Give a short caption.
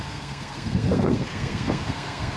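Road traffic passing on the street, over a steady low hum, with some quiet voices.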